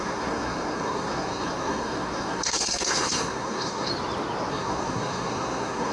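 A hooked fish thrashing at the water's surface as a long fishing pole lifts it: a brief burst of rapid splashing and clicking about two and a half seconds in, over steady river and outdoor background noise.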